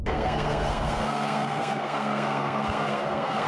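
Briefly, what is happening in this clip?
A car speeding past and braking.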